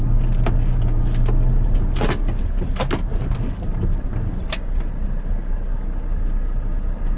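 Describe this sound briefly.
Volvo truck's diesel engine running steadily.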